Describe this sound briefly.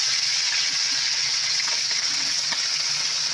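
Raw pork chunks frying in hot oil in a wok.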